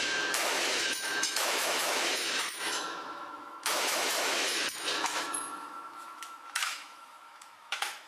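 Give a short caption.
G36-style semi-automatic rifle fired indoors.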